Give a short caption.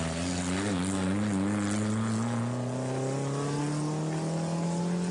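Ford Fiesta rally car's engine dropping in pitch as it slows into a corner.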